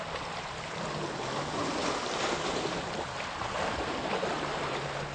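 Small waves washing and fizzing over shoreline rocks, with wind on the microphone.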